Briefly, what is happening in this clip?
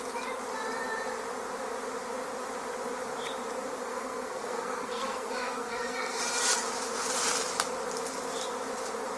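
A swarm of honeybees on the wing, humming steadily as the swarm issues and settles into a cluster on a tree trunk.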